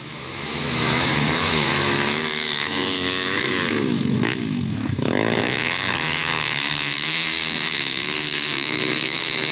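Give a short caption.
Several pit bike engines racing on a dirt track, overlapping as the bikes pass, their pitch rising and falling with the throttle and gear changes.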